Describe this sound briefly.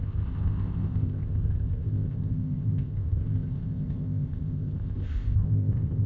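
Car-carrier truck's diesel engine running with a steady low rumble.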